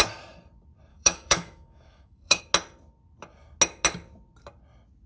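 A hammer taps a steel punch held against a new axle seal in the transaxle case of a 2008 Pontiac Montana, working around the seal's edge to seat it. There are four pairs of sharp metallic clinks, the pairs about a second and a quarter apart, with a couple of lighter taps between.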